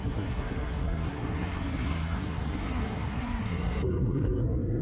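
A large jet aircraft passes overhead, a loud rushing engine noise whose pitch slowly falls as it goes by. About four seconds in it cuts off abruptly to the lower, rougher rush of a Sea-Doo jet ski on the water.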